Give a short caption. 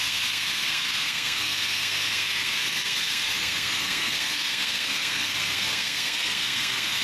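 Plastic recycling washing line running: steady hissing machinery noise.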